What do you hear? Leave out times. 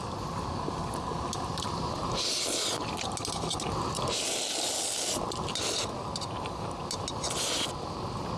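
Food sizzling and crackling on a hot iron griddle over a fire-pit grill, with louder spurts of hiss several times.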